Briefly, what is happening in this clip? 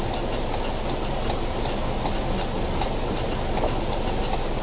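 Steady, regular ticking inside a car's cabin over a low engine and road rumble.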